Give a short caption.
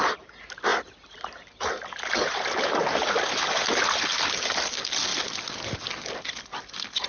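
Outdoor water sounds by a lake.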